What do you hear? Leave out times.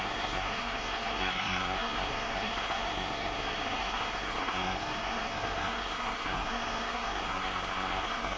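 John Deere 7505 tractor's diesel engine idling steadily.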